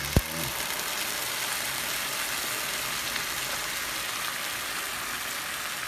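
Chicken livers and their soy-sauce-and-vinegar marinade sizzling steadily as they are poured into a hot oiled pan of sautéed onion and garlic. A single dull knock a little under half a second in.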